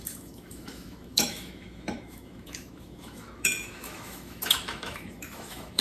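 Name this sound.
cutlery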